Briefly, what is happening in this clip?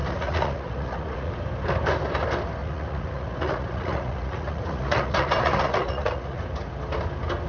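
Hydraulic breakers on two SANY SY335C excavators hammering a pile of asphalt blocks over the steady run of the excavators' diesel engines, with irregular sharp cracks and clatter as chunks break.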